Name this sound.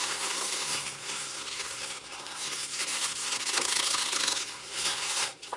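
pouring breadcrumbs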